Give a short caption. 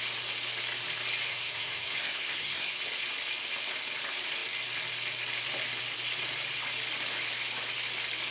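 Chicken drumsticks frying in a shallow pan: a steady sizzling hiss of hot fat.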